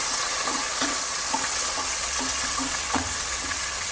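Sliced onions and whole spices frying in ghee and oil in an aluminium pot, with a steady sizzle, while a wooden spatula stirs them and scrapes and taps against the pan. The onions are being browned.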